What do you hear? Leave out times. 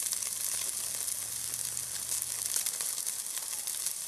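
Steak sizzling steadily on a grate set directly over a chimney starter of blazing lump charcoal, a constant hiss with faint crackles.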